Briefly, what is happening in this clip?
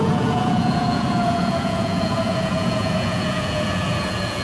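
Keihan 7000 series electric train arriving at an underground platform: its running rumble grows steadily louder as it comes in, with a motor whine gliding down in pitch as it slows.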